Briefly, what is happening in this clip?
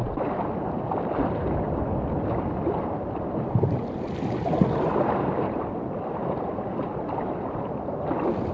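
Steady rush of moving seawater, with wind buffeting the microphone.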